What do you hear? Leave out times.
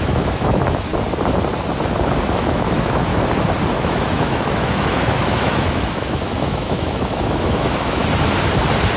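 Ocean surf breaking and washing onto a sandy beach in slow, continuous swells, with wind buffeting the microphone.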